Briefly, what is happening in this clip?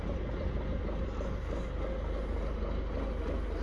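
Forklift engine running with a steady, loud low rumble, while the machine carries a load of rubble-filled sacks on its forks.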